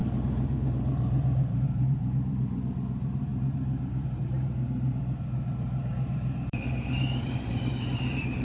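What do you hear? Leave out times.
Steady low rumble of car engines running at a car meet.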